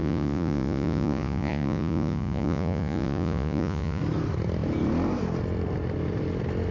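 Dirt bike engine running while being ridden, the revs rising and falling with the throttle.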